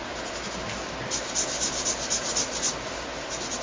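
Felt-tip marker rubbing on paper in quick, repeated back-and-forth strokes as letters are filled in, faint and scratchy, busiest from about a second in.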